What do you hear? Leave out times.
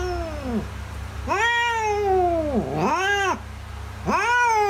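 A domestic cat meowing over and over.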